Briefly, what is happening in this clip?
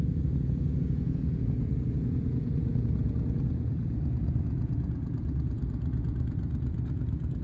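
A stream of motorcycles riding past one after another, engines running continuously with several loud pass-bys.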